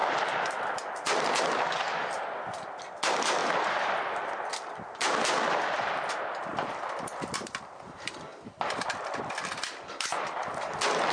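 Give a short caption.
AR-15 rifle fired in rapid strings of shots that echo, string after string.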